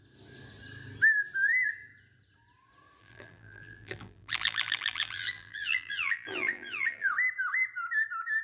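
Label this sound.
laughingthrush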